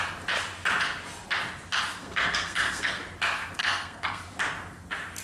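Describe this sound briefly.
Chalk writing on a blackboard.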